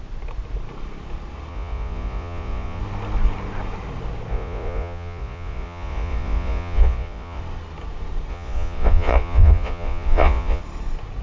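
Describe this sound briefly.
Motorbike engine running along a rough dirt track.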